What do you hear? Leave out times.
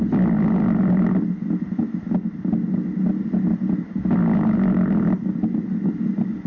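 EMG loudspeaker audio of a very long myokymic discharge: a continuous low buzz from the same motor unit firing repetitively in bursts.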